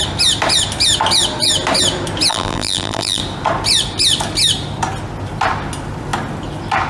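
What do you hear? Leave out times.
Rose-ringed parakeet screeching.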